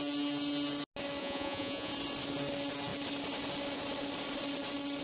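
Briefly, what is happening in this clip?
Granbo ultrasonic cleaner running with glasses in its water-filled tank: a steady buzzing hum over a hiss.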